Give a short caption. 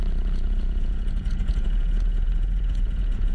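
Snowmobile engine running loudly and steadily.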